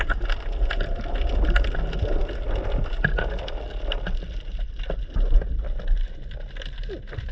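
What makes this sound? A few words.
underwater ambience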